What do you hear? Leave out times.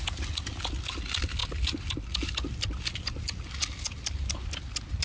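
Close eating sounds.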